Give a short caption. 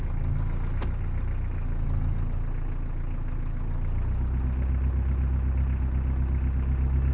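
Heavy diesel engine of earthmoving equipment running steadily.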